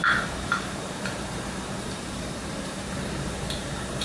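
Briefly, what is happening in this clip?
Clear plastic Invisalign aligners clicking as they are pressed and seated onto the teeth.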